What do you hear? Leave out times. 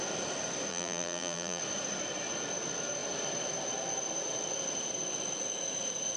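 W7 series Shinkansen train pulling out and running past at low speed: a steady rumble of wheels on rail.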